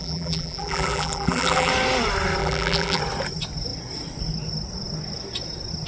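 Pro Boat Jet Jam RC jet boat's small brushed electric motor and jet pump whining faintly for about two and a half seconds, the pitch stepping up and then back down as the throttle is worked, then cutting off. A steady high insect trill runs underneath.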